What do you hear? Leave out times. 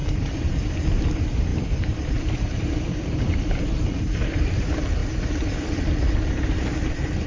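Cross-country mountain bike ridden fast down a rough forest trail: continuous rattling and rumbling of the bike and tyres over roots and rocks, with a steady low hum underneath.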